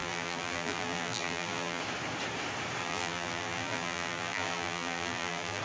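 A black ladle knocking against an aluminium wok a few times while stirring fish soup, with sharp clicks, the loudest about two-thirds of the way through, over a steady hiss.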